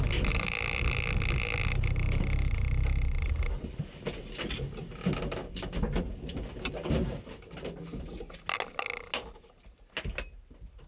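Peugeot 106 Rallye rally car's engine running, heard from inside the cabin as the car comes to a stop, going quiet about three and a half seconds in. After that come scattered sharp clicks and knocks, with a cluster near the end, as the doors are opened and the crew climbs out.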